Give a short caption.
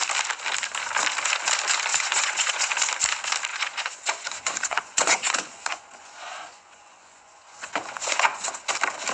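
Sheets of paper rustling and flapping as they are handled and sorted by hand, with short pauses.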